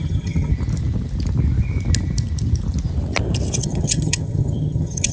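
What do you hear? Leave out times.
Wood campfire burning.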